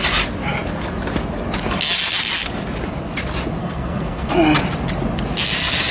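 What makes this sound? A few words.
hiss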